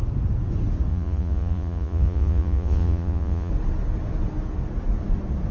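Wind buffeting a GoPro's microphone: a loud, uneven low rumble.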